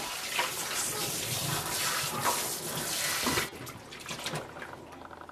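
Kitchen tap water running onto the nonstick bowl of a Tefal ActiFry as it is rinsed in a stainless-steel sink. The water cuts off about three and a half seconds in, leaving fainter handling and dripping sounds.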